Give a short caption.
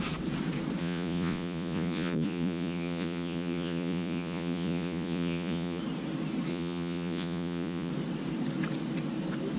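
Birds chirping over a steady low hum.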